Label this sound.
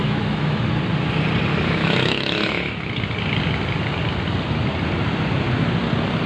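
bus engine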